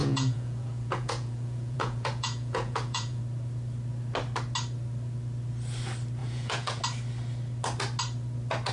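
Plastic push-buttons of a Giiker Smart Four puzzle pad clicking as a finger presses them one after another, in quick pairs and small clusters every second or so, over a steady low hum.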